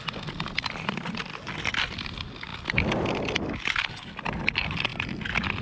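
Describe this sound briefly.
Long-distance ice skates on natural lake ice: the blades scrape and hiss across the ice in repeated strokes, with crackling scratches.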